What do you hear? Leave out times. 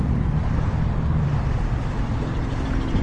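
Road traffic passing steadily, engine tones rising and falling as vehicles go by, over a low rumble of wind on the microphone.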